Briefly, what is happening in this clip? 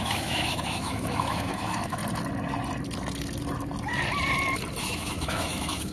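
Water trickling from a small pipe, with scattered clicks and taps from hands and a tool working on the pipe.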